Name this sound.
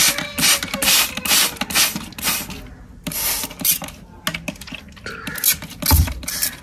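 spray bottle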